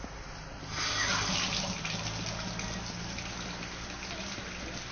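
Water gushing and splashing out of a rain downspout. It starts suddenly about a second in and slowly tapers off, sitting way too prominent over a steady bed of light rain and café ambience.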